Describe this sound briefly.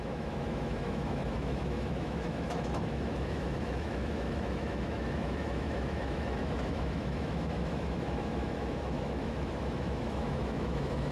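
Amtrak GE Genesis P42DC diesel locomotive at close range, its 16-cylinder diesel engine running with a steady loud drone.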